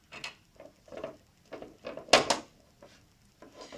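Plastic egg-turning disc of a small incubator being handled on its plastic base: a string of light knocks and scrapes about every half second, the loudest a little past halfway.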